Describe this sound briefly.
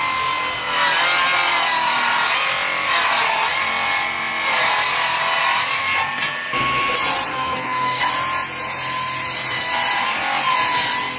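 Circular table saw ripping larch boards lengthwise: the blade's steady whine under the hiss of the cut, dropping away briefly a couple of times between passes.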